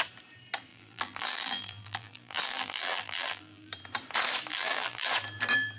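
Milwaukee M12 Fuel compact cordless impact wrench on the crankshaft bolt of an LS engine block, run in a series of short trigger bursts about a second apart. Small metal clinks follow near the end as the timing sprocket is handled.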